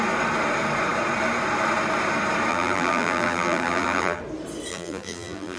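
Electric espresso grinder running steadily as it grinds coffee beans into a portafilter, then cutting off about four seconds in.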